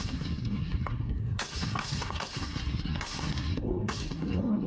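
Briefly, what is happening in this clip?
Rifle fire on a range.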